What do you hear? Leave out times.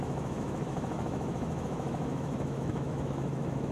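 Robinson R44 helicopter in cruise flight heard from inside the cabin: a steady drone of the main rotor and its six-cylinder Lycoming piston engine.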